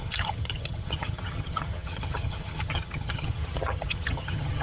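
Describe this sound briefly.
Close-up mouth sounds of a person chewing a Burger King ham, egg and cheese breakfast sandwich: scattered wet clicks and smacks. A steady low hum runs underneath.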